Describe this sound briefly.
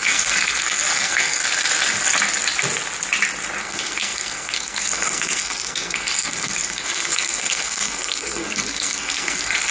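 Battered banana fritters deep-frying in hot oil in a wok: a steady sizzle with frequent small crackles.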